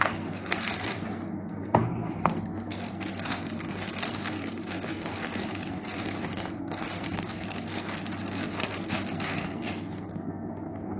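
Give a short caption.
Packaging rustling and crinkling as a small circuit board is unwrapped by hand from its foam sheet and clear plastic bag.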